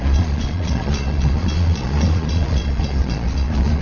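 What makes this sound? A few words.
freight train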